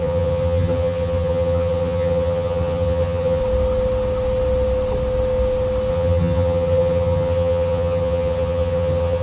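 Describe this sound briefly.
A steady single-pitched tone, unchanging, over a low rumble.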